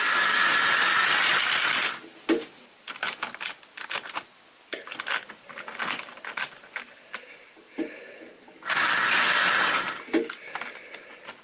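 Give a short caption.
Model trains running on sectional track: a steady mechanical running noise with wheels clicking over rail joints and points.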